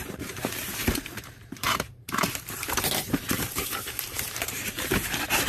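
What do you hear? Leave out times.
Corrugated cardboard box being handled and opened: the box turned over and its flaps pulled open, with scraping and rustling of cardboard and repeated irregular knocks against the table.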